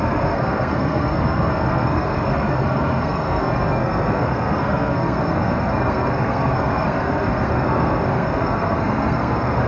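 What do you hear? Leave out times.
Spiral mesh tube forming machine running steadily with a low hum and a faint high whine.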